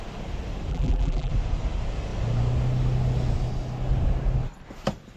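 Road noise and engine hum inside a moving car's cabin, a low rumble joined by a steady engine drone about two and a half seconds in. The noise cuts off abruptly about four and a half seconds in, followed by a couple of sharp clicks.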